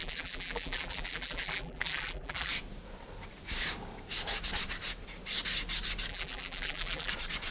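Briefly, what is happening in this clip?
Sandpaper on a flat sanding bar scraping back and forth over the tabs of a laser-cut plywood part in quick, even strokes, sanding down a fit that is too tight.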